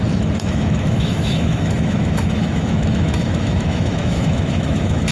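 Pakistan Railways diesel-electric locomotive engine running with a steady drone as it rolls slowly toward the platform, with a couple of sharp clicks in the first second. The sound cuts out abruptly just before the end.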